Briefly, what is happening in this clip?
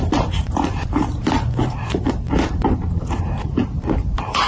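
Lumps of chalk being bitten and chewed.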